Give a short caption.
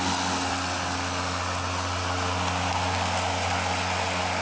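EGO LM2135SP battery-powered dual-blade lawn mower running while cutting thick St. Augustine grass.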